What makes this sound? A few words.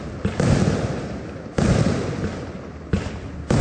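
firework cake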